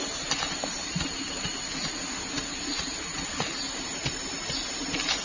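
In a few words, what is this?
hoe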